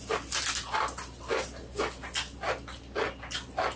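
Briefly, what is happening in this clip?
Close-mic eating sounds: chewing and lip smacking in a quick, uneven series of short wet clicks, with sheets of dry roasted seaweed crackling as they are handled.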